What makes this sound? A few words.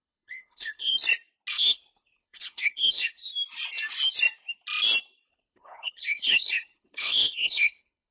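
bird flock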